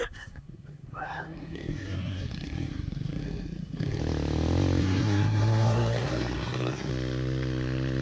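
Small Kawasaki KLX four-stroke single-cylinder pit bike approaching and riding past close by. The engine note swells, is loudest about halfway through, and drops in pitch as the bike goes by.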